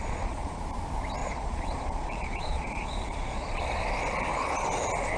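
Steady rumble and rattle from a camera riding on a 1/18-scale RC car as it drives over a dirt track, with brief high chirps now and then.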